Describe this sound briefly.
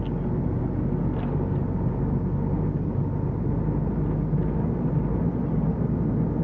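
Diesel engine of a Renault Magnum tractor unit running, heard from inside its cab as the truck pulls slowly away, a steady low rumble.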